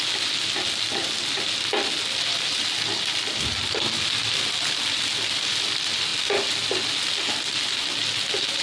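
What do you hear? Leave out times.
Chopped onions and crushed green chillies sizzling steadily in hot oil in a nonstick frying pan, with a wooden spatula stirring and now and then knocking against the pan.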